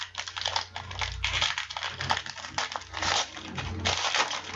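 Foil wrapper of a football trading card pack crinkling and rustling as it is handled and torn open by hand.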